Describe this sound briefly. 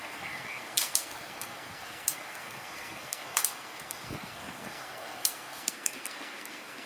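Rural outdoor ambience.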